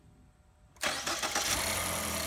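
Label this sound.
car engine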